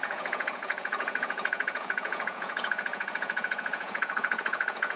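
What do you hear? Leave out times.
A small engine running steadily with a fast, hammering mechanical rattle, as heard from a small vehicle being ridden.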